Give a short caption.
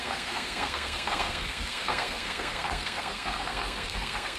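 Heavy rain pouring steadily in a thunderstorm, with dense pattering and splashing on wet ground and surfaces.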